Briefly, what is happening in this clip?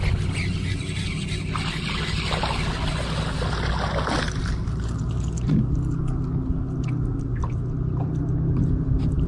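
A bass being fought and landed from a small fishing boat: water splashing and a few knocks over a steady low hum.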